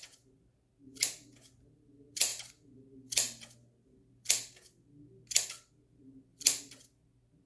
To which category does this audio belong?
Sound effects > Objects / House appliances